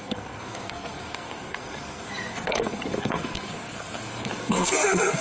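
A domestic cat meowing once near the end, a wavering call that is the loudest sound here, after a few faint scattered clicks and light taps.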